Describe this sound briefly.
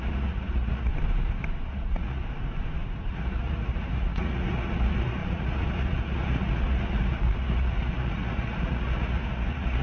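Wind rushing over the microphone of a camera on a road bike descending fast: a steady low rumble of air.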